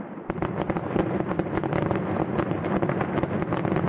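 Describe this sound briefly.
Aerial fireworks going off: a few separate bangs.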